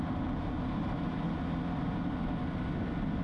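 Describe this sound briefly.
Motorcycle engine running at a steady speed while riding, with steady road and wind noise.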